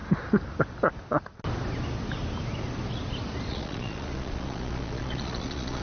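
A quick run of about six short, sharp sounds, roughly four a second, then an abrupt change to steady outdoor ambience with faint chirps of small birds.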